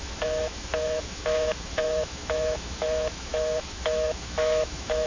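Telephone fast-busy (reorder) signal: a two-note tone beeping about twice a second, over a faint low hum.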